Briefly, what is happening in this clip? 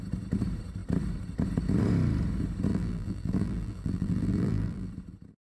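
Motorcycle engine revving up and down a few times, with a few sharp knocks between revs.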